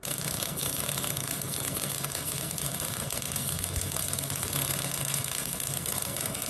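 MIG welder arc crackling and sputtering steadily as a bead is laid on a steel frame, starting suddenly and stopping about six and a half seconds in when the arc is broken.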